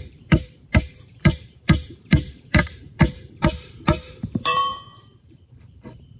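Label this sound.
hammer and chisel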